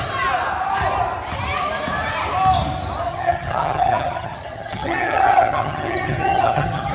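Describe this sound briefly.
A basketball game in a gym: a ball bouncing on the hardwood floor and sneakers squeaking in short chirps, under a background of crowd voices in a large echoing hall.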